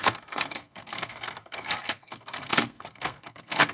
Sound effects > Objects / House appliances
knives handling3
cutlery, knives, silverware